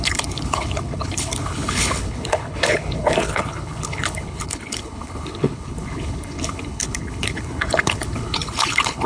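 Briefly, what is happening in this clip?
Scattered small splashes and drips of muddy water as hands work in shallow paddy-field water.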